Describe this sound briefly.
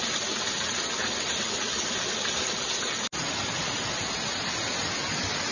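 Small waterfalls spilling over rock ledges and splashing onto boulders: a steady rush of falling water.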